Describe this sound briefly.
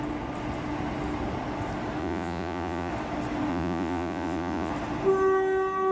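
WAG-5 electric locomotive's air horn sounding two long blasts, each a single steady note.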